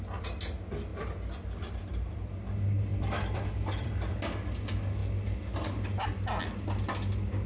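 Blue quaker parrot moving about its cage: a run of small clicks and scratches, with two short squeaky chirps about six seconds in, over a steady low hum.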